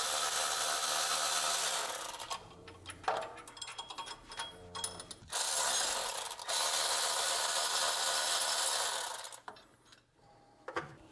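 Cordless electric ratchet spinning out the half-inch alternator bracket bolts: a steady motor whir for about two and a half seconds, light clicks and rattles of handling, then two more runs, the last about three seconds long.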